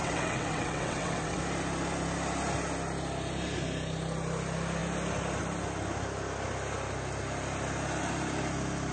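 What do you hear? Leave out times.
Old Farmall tractor powered by a Harbor Freight Predator 212, a 212cc single-cylinder four-stroke engine, running under load as the tractor drives.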